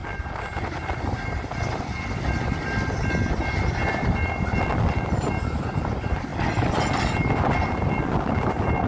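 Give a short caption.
Freight train of covered hopper cars rolling through a road crossing, steel wheels clattering and rumbling over the rails. A crossing-signal bell rings steadily over it.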